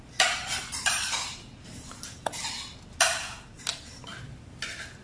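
A small plastic vial being opened and handled by hand: several short scraping, rustling strokes of plastic and packing paper, with two sharp clicks.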